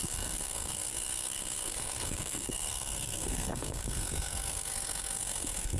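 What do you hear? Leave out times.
Mountain bike rolling downhill, heard from a handlebar-mounted camera.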